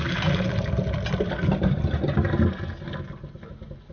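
Hot frying fat poured from a pan through a wire-mesh strainer into a stainless steel sink, a steady rush of pouring liquid that tapers off about three seconds in.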